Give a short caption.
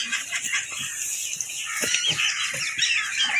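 Many small birds chirping and chattering, with a few soft knocks underneath.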